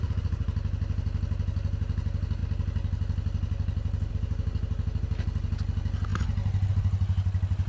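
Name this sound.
ATV engine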